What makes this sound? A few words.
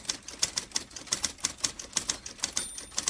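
typewriter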